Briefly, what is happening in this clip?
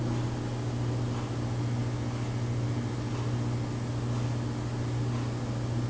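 A steady low mechanical hum, with a fainter steady drone above it, like a fan or small motor running.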